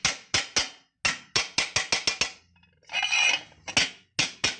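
A wooden block striking a pressure cooker lid held in an iron die, in quick repeated blows about four a second, with a short pause and a brief burst of noise a little past the middle. The lid's warped rim is being beaten back into shape so it sits firmly in the die.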